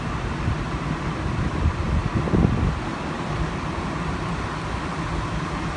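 Steady mechanical hum and low rumble with a faint high whine, with a louder rumble swelling briefly about one and a half to two and a half seconds in.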